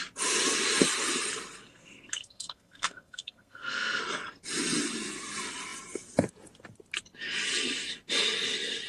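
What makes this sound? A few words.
crying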